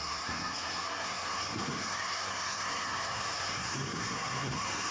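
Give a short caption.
Diesel engines of a Hyundai crawler excavator and yellow dump trucks running steadily, with the excavator working and occasional low thuds.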